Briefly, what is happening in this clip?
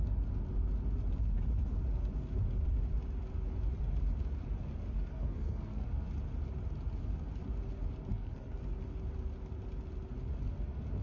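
A car driving along a wet road: a steady low rumble of tyres and engine with a faint wavering hum.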